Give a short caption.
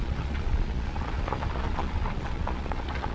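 Wind buffeting the microphone with a steady low rumble, over the rush of wind through the forest canopy.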